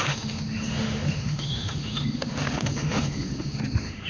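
Soft rustling and a few sharp clicks of hands and a knife working in dry leaf litter, with insects trilling steadily at a high pitch and a faint low hum underneath.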